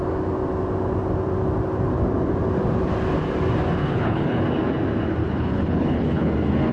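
Jet engines of a Delta Boeing 757 at takeoff power as it climbs out overhead, a steady rumble with a high whine that comes in about two and a half seconds in.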